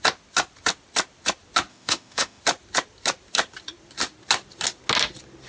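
A tarot deck being shuffled by hand, each packet of cards slapping down in a steady rhythm of about three clicks a second. A louder rustle of the cards comes near the end.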